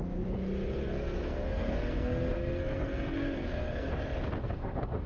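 Single-turbo BMW N54 inline-six pulling under acceleration, its pitch climbing steadily for about three and a half seconds before the engine note drops away. Wind and road noise fill the rest.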